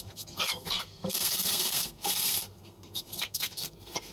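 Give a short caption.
Irregular clicks and knocks of kitchen utensils and food being handled.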